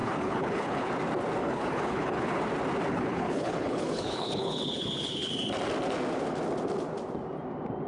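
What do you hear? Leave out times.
Many distant fireworks and firecrackers going off at once in a continuous crackling din.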